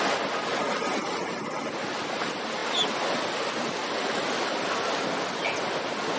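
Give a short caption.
Steady wash of choppy river water, churned by the wakes of passing boats.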